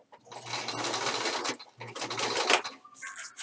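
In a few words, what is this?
sewing machine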